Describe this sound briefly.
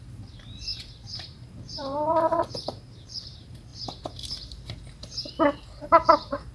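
Chickens clucking.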